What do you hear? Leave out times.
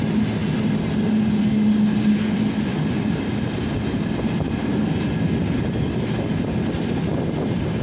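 Freight train of gas tank cars rolling slowly past, steel wheels rumbling and clacking over the rail joints.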